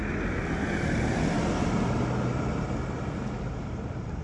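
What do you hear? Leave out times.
Road traffic: a vehicle passing on the road.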